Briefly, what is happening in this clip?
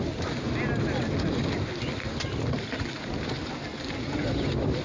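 Background chatter of men's voices.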